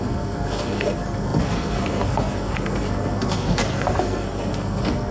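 Sliced okra being stirred in a little oil in a nonstick pan with a silicone spatula: faint scattered clicks and light scrapes over a steady low hiss.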